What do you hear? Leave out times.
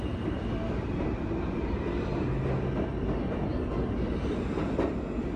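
R160 subway train moving through the station.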